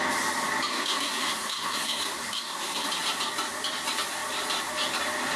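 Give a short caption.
Metal spatula scraping and clanking against a wok in quick irregular knocks while fried mantis shrimp are stir-fried, over a steady sizzle of hot oil.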